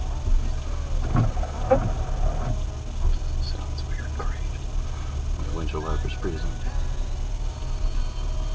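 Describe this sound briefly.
Low steady rumble of a vehicle engine idling, heard from inside the cab, with scattered small knocks and clicks.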